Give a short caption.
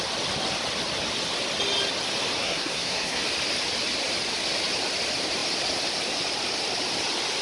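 Muddy floodwater rushing and churning below a dam's open spillway gates: a steady, dense rush of water with no letup.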